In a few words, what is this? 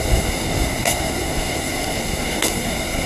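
fishing reel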